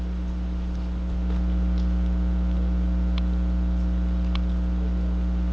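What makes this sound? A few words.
electrical hum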